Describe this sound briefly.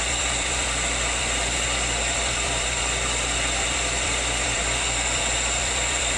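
Steady FM static hiss from a small self-scanning FM radio kit playing through a portable speaker, the receiver seeking between stations without locking onto one.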